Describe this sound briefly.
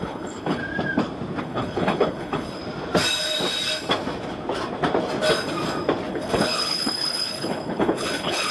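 Narrow-gauge passenger train heard from an open car platform, its wheels clicking over the rail joints.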